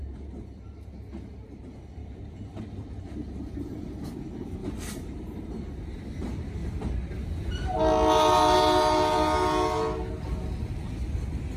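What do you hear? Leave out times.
Ellis & Eastern diesel locomotives passing a road crossing.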